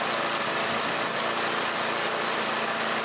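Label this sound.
lawn mower engine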